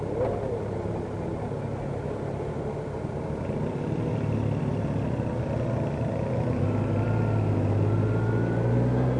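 Motorcycle engine running at low road speed, growing a little louder in the last few seconds.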